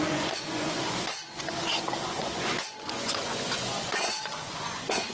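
About six sharp, irregularly spaced knocks, like a hard tool striking a hard object, over faint background voices.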